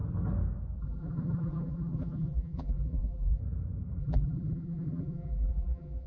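A low, steady rumble with two faint clicks about a second and a half apart midway through.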